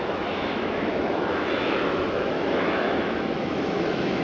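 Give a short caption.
Airbus A320-232's IAE V2500 jet engines running at taxi idle, a steady roar with a faint whine that slowly grows fainter.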